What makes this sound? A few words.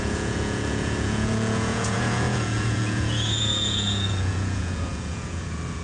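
race car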